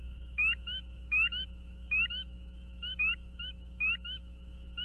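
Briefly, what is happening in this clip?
Spring peepers calling.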